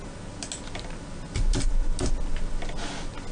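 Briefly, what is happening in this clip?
Computer keyboard and mouse clicks: a few separate keystrokes and clicks as a dimension value is typed in and entered.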